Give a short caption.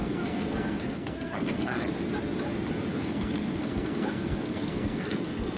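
Steady, loud low roar of an airliner cabin in flight on its descent to land: engine and airflow noise.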